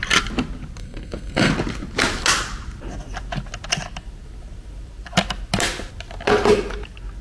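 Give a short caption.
Hard plastic parts of an Enolux S7 Lite wet-dry vacuum being handled: scattered clicks and knocks as the water tanks and caps are taken off, opened and fitted back.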